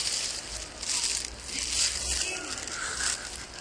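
Irregular crackling, rustling noise on the microphone with a low rumble underneath, over outdoor street background.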